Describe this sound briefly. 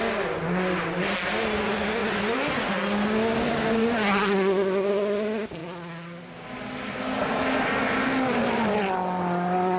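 Rally cars at full throttle on a special stage, their engine notes climbing and dropping sharply through gear changes as they go by one after another.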